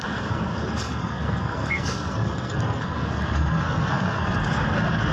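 Bus engine and road noise heard from inside the cabin: a steady low rumble that grows louder near the end, with a brief high beep about one and a half seconds in.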